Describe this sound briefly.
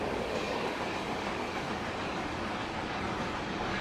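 Freight train of covered hoppers and boxcars rolling past.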